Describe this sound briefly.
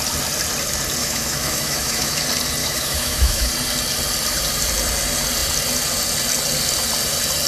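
Toilet tank refilling through a newly installed fluid level control valve (fill valve): a steady rush and hiss of water running into the tank.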